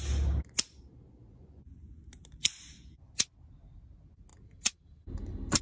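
Kershaw Launch 13 automatic knife being fired open and closed: about six sharp snapping clicks, spaced irregularly a second or so apart.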